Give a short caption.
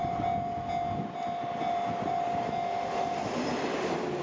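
Kintetsu electric trains passing over a level crossing, with steady wheel rumble and clatter while the crossing warning bell rings in stretches.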